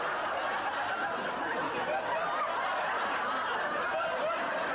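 A crowd of people laughing loudly and steadily.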